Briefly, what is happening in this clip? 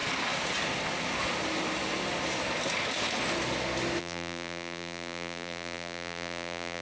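Demolition machine at work: its engine hums steadily while debris crunches and crackles.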